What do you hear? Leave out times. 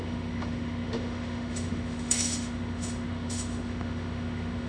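A white plastic spoon clattering and skittering on a tiled floor as kittens bat it about: irregular light taps and clicks.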